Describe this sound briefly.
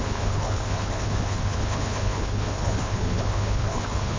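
A pencil scratching on paper in irregular drawing and shading strokes, over a steady low hum.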